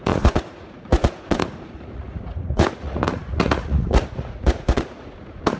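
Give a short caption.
'Imagination' firework battery from China Red/JFireworks firing shot after shot.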